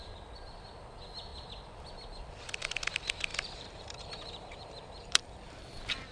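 Baitcasting rod and reel being worked during a retrieve and a recast: a quick run of sharp clicks about three seconds in, a single sharp click near the end, then a short rasp as the rod is swung into the cast. Faint high bird chirps sound behind it.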